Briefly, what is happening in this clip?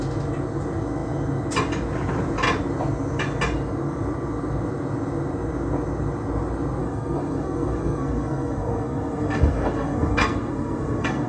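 Train running along the track, heard from inside the driver's cab: a steady rumble and hum with scattered sharp clicks and knocks as the wheels pass over rail joints and points.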